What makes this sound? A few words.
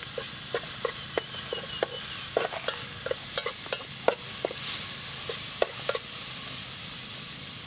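stirring pot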